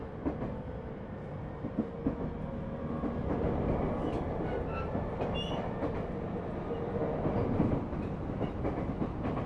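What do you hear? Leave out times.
Running sound inside a JR East E127-0 series motor car (KuMoHa E127-4) at speed, heard near the floor: a steady rolling rumble with the wheels clattering over rail joints.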